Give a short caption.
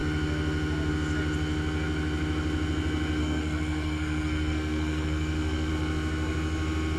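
Engine and propeller of a Typhoon TL-32 ultralight in flight, heard from the open cockpit as a steady drone.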